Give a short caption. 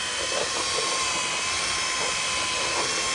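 Electric stand mixer running steadily, beating a sugar glaze in a glass bowl: a constant motor whine that wavers slightly in pitch, over the whirr of the beater.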